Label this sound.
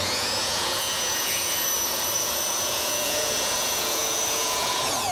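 shop vacuum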